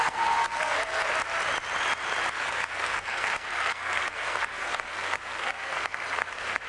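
Audience applauding, with one pair of hands close by clapping in an even beat of about three claps a second over the crowd.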